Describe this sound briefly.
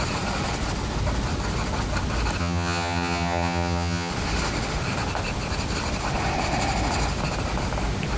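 Derwent Coloursoft coloured pencil shading on smooth colouring-book paper: a faint, continuous scratch of repeated strokes.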